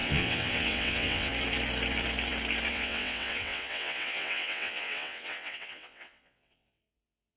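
Tail of a television sitcom's closing theme: low held notes under a dense hiss, which die away and fade out to silence about five and a half seconds in.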